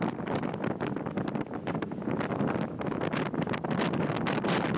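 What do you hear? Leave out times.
Wind buffeting the microphone on a ski boat under way, over the steady run of the boat's engine and the rush of its wake.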